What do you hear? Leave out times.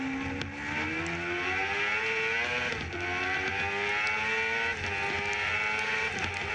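Racing sidecar's engine heard from an onboard camera, its pitch rising and falling repeatedly as the outfit accelerates and slows through corners, with short drops in pitch. A hiss of wind and tyre spray from the wet track runs under the engine.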